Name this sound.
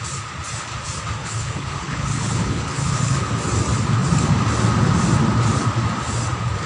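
spray can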